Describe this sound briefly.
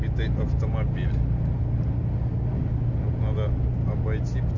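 Steady low drone of a heavy truck's engine and tyres heard from inside the cab at highway speed, with faint intermittent voices over it.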